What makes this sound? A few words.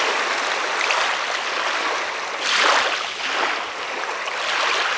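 lake waves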